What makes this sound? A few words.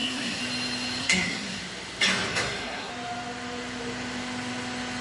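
hydraulic press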